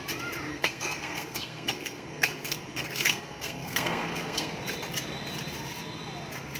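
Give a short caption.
Small hand tool digging and scraping in loose garden soil: irregular scratchy scrapes and light clicks.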